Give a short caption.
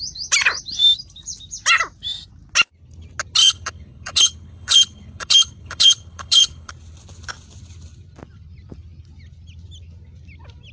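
Grey francolin hen calling: a quick run of sharp, loud notes.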